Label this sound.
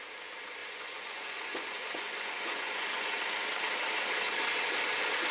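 backhoe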